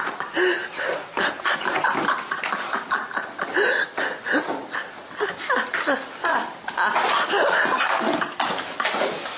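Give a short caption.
People laughing while a dog with its head in a small cardboard box pushes it about on a wooden floor, the box scraping and knocking.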